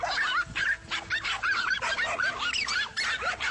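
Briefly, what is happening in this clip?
Dogs barking and yelping excitedly in a rapid, overlapping string of high yaps that never lets up.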